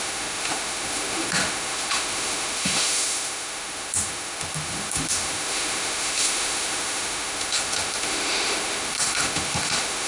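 Sharp plastic clicks and light handling noise as stepper-motor cable connectors are pushed into the sockets on the CNC 3018 router's control board. There is a loud click about a second in, a few more scattered through the middle, and a quick run of clicks near the end.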